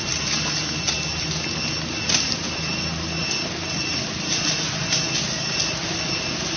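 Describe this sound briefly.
Steady low drone, like a distant engine or traffic, under a faint steady high whine, with a few light clicks scattered through.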